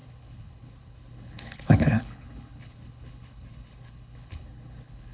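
Graphite pencil scratching faintly on paper in short sketching strokes while a face's nose is redrawn, with a brief murmured voice sound about one and a half seconds in.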